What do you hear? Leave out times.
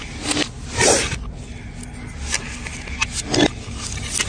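3D puzzle pieces being handled and fitted together: irregular sharp clicks, with short scrapes and crinkles between them.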